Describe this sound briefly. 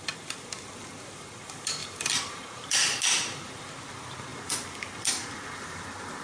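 EOS mechanical calculator's mechanism clicking as its hand crank is turned through a subtraction cycle, in the reverse direction. Irregular sharp metallic clicks and snaps, about a dozen.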